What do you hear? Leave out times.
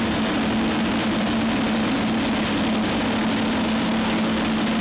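Heavy farm machinery at work in a maize harvest, running loud and steady: a dense drone with a constant low hum.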